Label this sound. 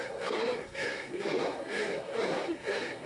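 breathing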